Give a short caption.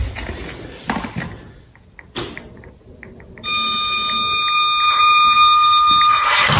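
Small electric RC toy truck on rubber tracks.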